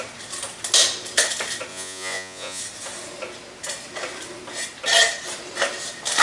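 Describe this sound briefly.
Thin black sheet-metal stove-pipe parts, a trim ring and a crimped pipe piece, clattering and scraping as they are handled and fitted together. The sound comes in several short bursts of rattling, with light ticks in between.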